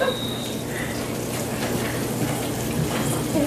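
Steady sizzling hiss of food frying in a pan on the stove.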